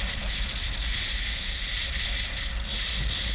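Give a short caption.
Strong wind and airflow rushing over the camera microphone during a speed-wing flight: a heavy low buffeting with a hiss above it that swells and eases with the gusts.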